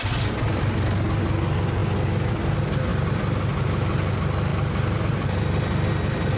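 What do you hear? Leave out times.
Case backhoe's diesel engine started up.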